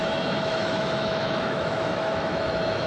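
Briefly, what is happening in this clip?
Airliner jet engines running, a steady rushing noise with a constant whine.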